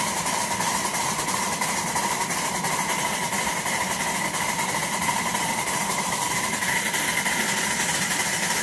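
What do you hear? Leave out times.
Miniature vertical-boiler steam locomotive running along the track with its riding car: a steady mechanical rumble of the engine and wheels on rail, carrying a constant high ringing tone.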